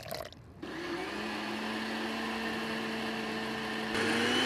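After a few light clicks, an electric countertop blender starts about a second in and runs steadily, puréeing a thick yellow paste with water in its glass jar. About four seconds in it gets louder and brighter.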